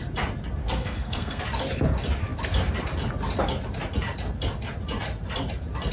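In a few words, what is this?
clicks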